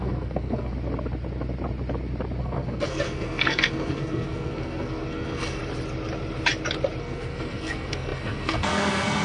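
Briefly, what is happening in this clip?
A run of short outdoor field recordings: a boat's engine running with wind on the microphone, a few sharp knocks.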